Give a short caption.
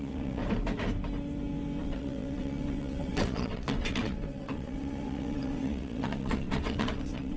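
Hidromek 140 hydraulic excavator heard from inside its cab: engine and hydraulics running steadily while the boom and bucket work soil, with frequent irregular clicks, knocks and rattles.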